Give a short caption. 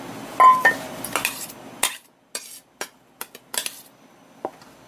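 Kitchen knife and stainless steel bowl clinking and tapping as minced okra is scraped up and put into the bowl: scattered light taps.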